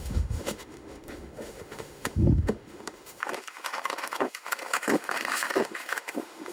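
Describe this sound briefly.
A cardboard shipping box being cut and opened: scissors cutting the packing tape.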